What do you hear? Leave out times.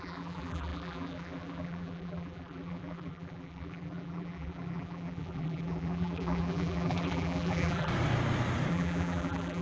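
Street traffic with single-deck buses' diesel engines running as they pull past, with tyre and road noise.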